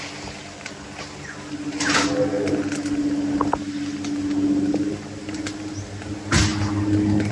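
A steady engine hum, getting louder about one and a half seconds in and again near the end, with a sharp click shortly before the end.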